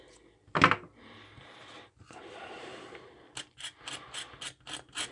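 Box cutter blade scraping the solder mask off a copper track on a printed circuit board: a sharp knock about half a second in, a quieter rasp, then from about midway short quick strokes, about four a second.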